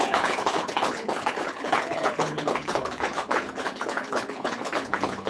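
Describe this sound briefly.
A small group clapping.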